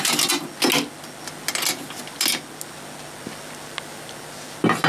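Thin steel shield cover being lifted off a monitor's inverter board and handled: a handful of sharp clicks and clanks of sheet metal over the first two and a half seconds, then another clatter near the end.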